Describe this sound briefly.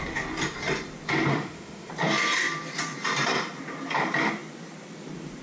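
Dishes and kitchenware clattering.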